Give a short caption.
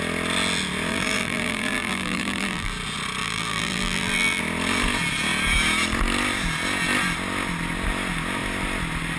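Dirt bike engine, heard from the rider's helmet, revving up and dropping back again and again as it rides a dirt track, with a few sharp knocks along the way.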